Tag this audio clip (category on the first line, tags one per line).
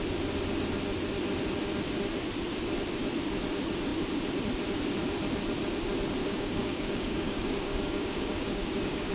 Soundscapes > Nature
sound-installation
natural-soundscape
soundscape
nature
weather-data
modified-soundscape
alice-holt-forest
raspberry-pi
data-to-sound
phenological-recording
field-recording
Dendrophone
artistic-intervention